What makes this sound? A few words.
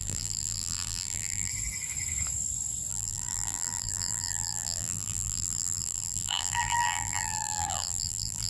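rooster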